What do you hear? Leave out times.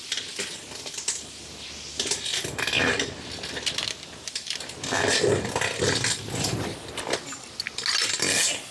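Metal hand tools and brake caliper hardware clinking and clattering as they are handled, in irregular bursts with a few sharp clicks.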